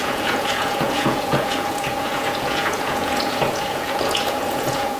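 Water trickling from a glass into a plastic bowl of dry bread mix while a spoon stirs and scrapes through the flour, with small scattered clicks.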